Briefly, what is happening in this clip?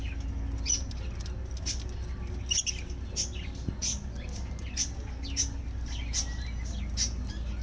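Budgerigars chirping.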